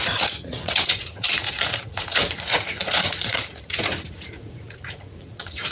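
Plastic shrink wrap crinkling and tearing in quick, irregular bursts as gloved hands peel it off a hot ceramic mug, dying away to near quiet about three and a half seconds in.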